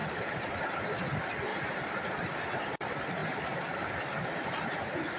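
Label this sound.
stream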